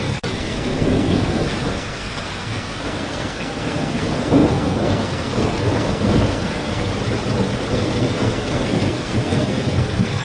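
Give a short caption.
Steady rain with low rumbles of thunder swelling up several times.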